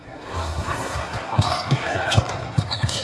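Basketball bouncing on a hardwood court in an arena, fading in about half a second in, with thuds roughly every half second.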